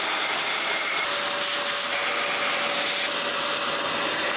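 Shop vacuum running steadily, with a faint steady whine over its rushing hiss, its hose held at the engine block deck to suck up scraped debris.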